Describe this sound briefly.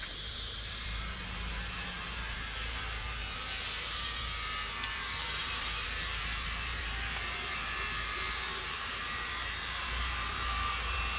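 Lowland tropical rainforest ambience.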